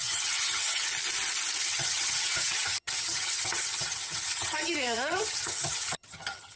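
Chopped green onions sizzling loudly in hot oil in a frying pan as they are stirred with a wooden spatula, to make scallion oil. The sizzle cuts out abruptly about two and a half seconds in, resumes, and drops to quieter stirring knocks near the end.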